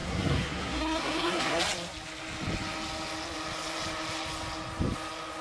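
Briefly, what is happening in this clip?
Electric motor of a 23-inch RC racing speed boat whining steadily as the boat runs across the water.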